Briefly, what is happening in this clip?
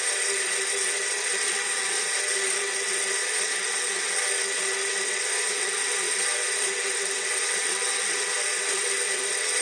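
CNC router spindle milling copper off a PCB blank with a fine end mill, a steady high whine. Under it, the machine's drive motors give short tones that rise and fall again and again as the cutter traces back and forth.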